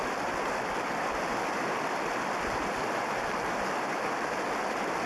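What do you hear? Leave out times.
Shallow, stony river water rushing steadily over rocks.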